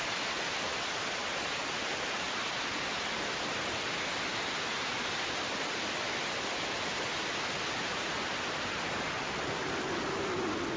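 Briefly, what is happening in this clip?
Wind rushing hard over a helmet camera's microphone during a wingsuit speed run, a loud, steady roar of air.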